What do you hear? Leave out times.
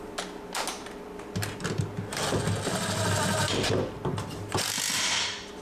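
Scattered clicks, taps and short rattles of small metal parts and a hand tool working on a two-stroke motorcycle engine's aluminium crankcase half, as the gear-shift parts are fitted and bolted down.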